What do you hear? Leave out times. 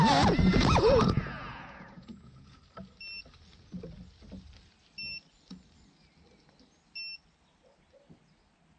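FPV quadcopter's motors and propellers whining at high speed, cut short by a clatter of branches as it crashes into a tree and tumbles.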